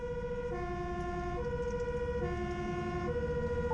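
Fire engine's two-tone siren sounding, alternating between a higher and a lower tone a little less than once a second, heard from inside the cab over the truck's engine running.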